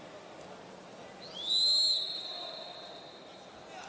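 Referee's whistle blown once, stopping the wrestling, about one and a half seconds in. It slides up into a steady shrill tone that is loudest for about half a second, then trails off more softly towards the end, over steady hall noise.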